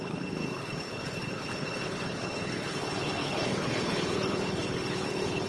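Steady outdoor drone: a low rumble under two steady high-pitched whining tones, swelling a little past the middle.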